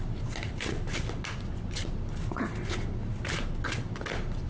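A deck of tarot cards being shuffled by hand, a few cards at a time: an uneven run of short card snaps and slides.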